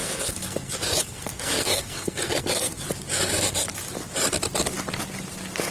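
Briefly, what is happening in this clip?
Knife blade shaving thin curls down a wooden stick to make a feather stick.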